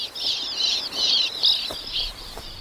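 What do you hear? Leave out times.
A sand martin colony twittering.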